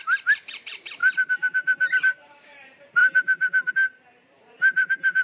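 A few short rising whistle notes, then young Alexandrine parakeets begging for food with rapid repeated calls, about nine a second, in three bursts of about a second each with short pauses between.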